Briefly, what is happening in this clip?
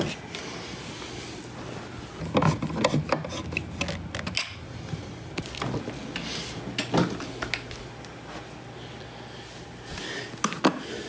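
Scattered clicks, knocks and rattles of plastic scooter parts being handled, as the push-in plugs are pressed back into the mobility scooter's body panel during reassembly.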